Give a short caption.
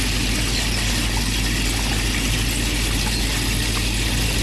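Water pouring and trickling steadily into a koi pond, with an even low hum underneath.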